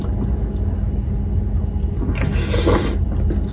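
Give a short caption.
A person eating pho noodles close to the microphone: soft chewing.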